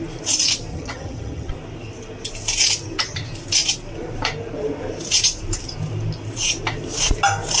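Hand vegetable peeler scraping along a raw potato, in repeated short strokes at an uneven pace, roughly one or two a second.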